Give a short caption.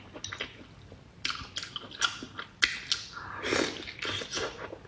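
Chewing raw salmon sashimi: soft, wet mouth sounds with many short, sharp clicks at an uneven pace.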